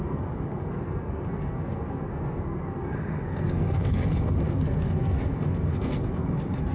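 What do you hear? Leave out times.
A Kia's engine and road noise heard from inside the cabin: a steady low drone that grows fainter as the car loses speed.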